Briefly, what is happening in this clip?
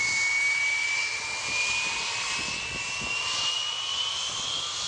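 Ilyushin Il-76TD's four Soloviev D-30KP turbofans running at taxi power, a steady jet whine over rushing noise.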